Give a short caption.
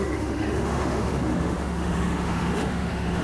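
SU42 diesel locomotive hauling a passenger train, running past with a steady rumble.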